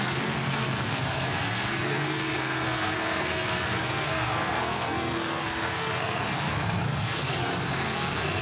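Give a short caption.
Several full-size demolition derby cars' engines revving hard at once, their pitch rising and falling as the cars push, spin their tyres in the dirt and ram each other.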